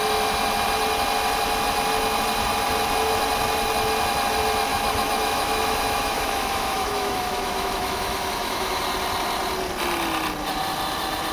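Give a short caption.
Traxxas Stampede 4x4 electric RC truck's motor and drivetrain whining at speed, heard from a camera mounted on the truck, with the rumble of its tyres on the paving underneath.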